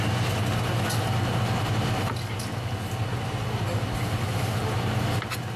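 Steady low mechanical hum under a broad hiss of background noise, the hiss dropping a little a couple of seconds in, with a few faint clicks.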